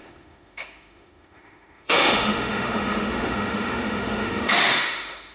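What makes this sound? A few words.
lift motor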